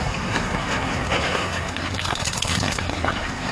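Water trickling and dripping out of a dry-suit glove held upside down, in faint irregular drips: the dry suit has leaked and taken on water.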